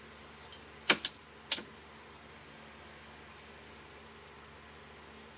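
Three sharp clicks as the Ryco 2105 kit's turn-signal switch is flicked: two close together about a second in, a third half a second later. A steady faint high-pitched whine runs underneath.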